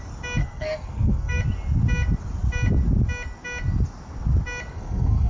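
Ricomax metal detector giving short, buzzy target beeps, roughly two a second and uneven, with one tone of a different pitch about half a second in. It is responding to a Civil War bullet held about three inches from the search coil. A louder low rumbling noise swells underneath.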